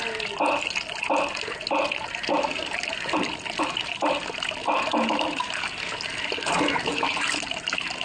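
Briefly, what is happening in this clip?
Water splashing during a bath with a mug.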